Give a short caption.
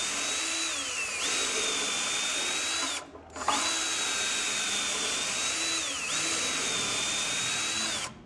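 Cordless drill turning a cutting tool in the servo bore of a Ford 5R55-series transmission case.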